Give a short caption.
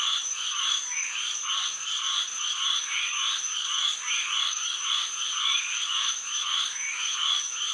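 Night chorus of many frogs calling at once, a dense rapid pulsing of overlapping calls, with a steady high-pitched whine above them.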